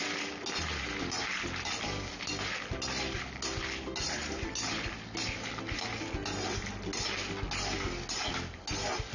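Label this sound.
spatula stirring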